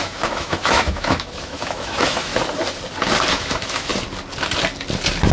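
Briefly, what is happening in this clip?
Yellow padded mailing envelope being torn open and crumpled by hand, with repeated sharp rips and crinkles of paper.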